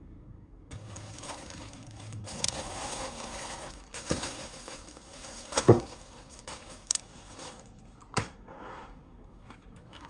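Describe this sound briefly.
Packaging crinkling and tearing as it is handled, with a few sharp knocks.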